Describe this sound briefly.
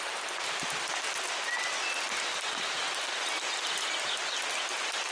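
Rain falling, a dense patter of drops.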